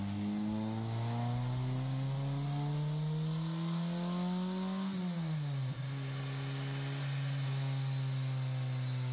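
Truck engine pulling through a gear, its pitch climbing steadily for about five seconds. A gear change about four and a half to five and a half seconds in drops the revs, and the engine then holds a steady cruise over a constant hiss of road noise.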